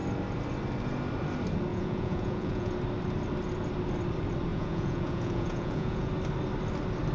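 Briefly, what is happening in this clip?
Volvo V70R's turbocharged five-cylinder engine droning steadily at highway cruise, heard from inside the cabin under a constant roar of tyre and road noise.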